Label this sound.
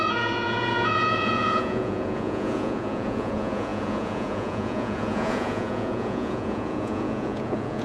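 car engine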